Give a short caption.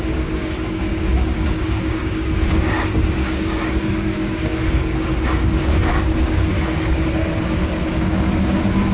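Cabin noise inside a Heuliez GX337 Linium battery-electric bus under way: a low road-and-tyre rumble that swells and eases, over a steady hum.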